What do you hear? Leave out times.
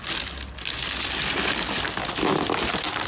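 Wrapping being torn and crumpled off new car tyres: irregular rips and crinkling.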